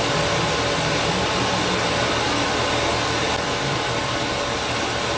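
Steady background hiss with a low hum and a faint, thin steady tone running through it; nothing starts or stops.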